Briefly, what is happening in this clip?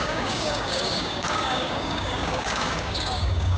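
Squash rally.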